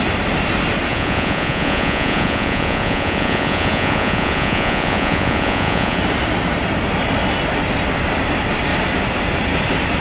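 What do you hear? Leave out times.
Mixed freight train of covered hoppers and boxcars rolling past: a steady rumble of steel wheels on rail.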